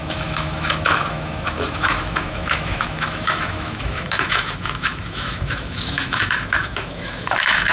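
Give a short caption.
Close handling noise: a paper receipt and a small bag crinkling and rustling in the hands, with many scattered sharp clicks and crackles.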